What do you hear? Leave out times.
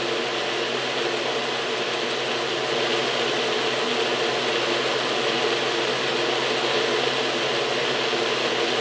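NutriBullet personal blender running steadily, its motor spinning the blade through a thick mix of fruit and water as it purees it into a shake.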